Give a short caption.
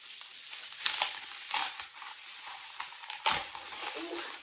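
Plastic bubble wrap crinkling and rustling as a book is unwrapped by hand.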